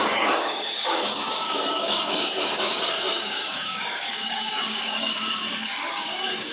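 Angle grinder with a cutting disc cutting through a metal pipe: a steady, high grinding hiss that eases off briefly a few times.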